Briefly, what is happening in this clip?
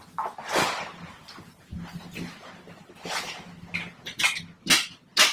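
Vacuum mattress's vinyl cover rustling and its webbing straps being handled and fastened as the sides are folded up around a patient.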